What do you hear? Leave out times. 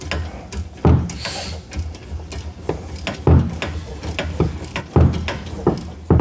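Hand tools and metal brake parts clicking, scraping and knocking at a car's rear brake assembly.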